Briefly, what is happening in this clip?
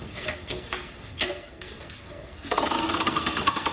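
Rope running through the pulley blocks of a DN iceboat's mainsheet as the line is hauled: a few single clicks.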